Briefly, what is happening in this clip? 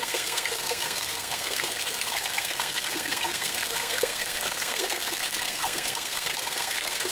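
Small forest creek trickling and splashing over a low drop under fallen logs: a steady babble of running water.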